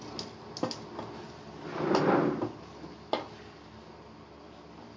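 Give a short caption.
Wooden spatula stirring in a metal kadai, knocking against the pot in a string of sharp clacks at irregular intervals.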